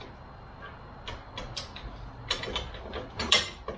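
Irregular clicks and clatters of hard plastic and metal parts of a frunk-opener and hood-hinge assembly being handled and fitted by hand. The clicks come sparsely at first, then more often, with the loudest about three and a half seconds in.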